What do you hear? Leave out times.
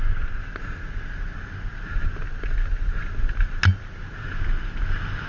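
Wind rush and low rumble on a helmet-mounted camera during a fast downhill mountain-bike run, with the bike's irregular thumps and rattles over rough dirt trail.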